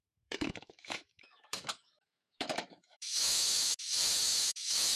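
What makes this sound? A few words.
pressure cooker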